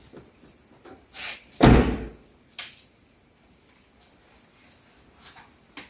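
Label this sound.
car door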